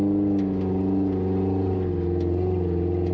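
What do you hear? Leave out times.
Vehicle engine running steadily.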